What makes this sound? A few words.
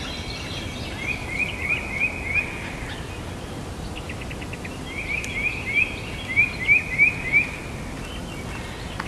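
bird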